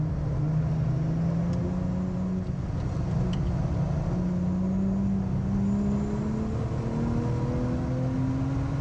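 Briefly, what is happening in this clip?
Lotus Exige V6's supercharged 3.5-litre V6 engine pulling hard on track.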